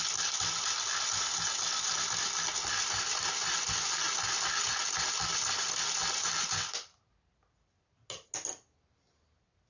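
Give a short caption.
A hot-air popcorn maker runs with roasting coffee beans rattling in its chamber.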